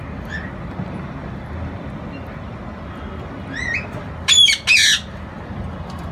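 Green-cheeked conures calling: a couple of faint chirps, then two loud squawks in quick succession about four seconds in.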